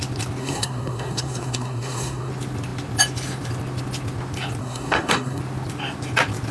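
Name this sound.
dishes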